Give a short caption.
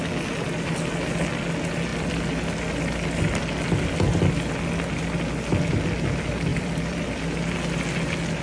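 Asparagus steaming in a frying pan over a little water, the water sizzling and bubbling steadily under a faint low hum.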